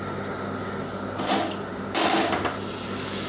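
Metal knocks and clinks of a non-stick achappam (rosette) mould being handled in the batter bowl, the loudest about one and a half seconds in, over a low steady hiss of hot oil. Near the end the batter-coated mould goes into the oil and it starts to sizzle.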